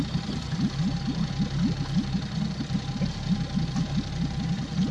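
Mercury outboard motor idling steadily with its lower unit in a tub of water, as when it is run for flushing the cooling circuit. It has an even pulsing of about four beats a second.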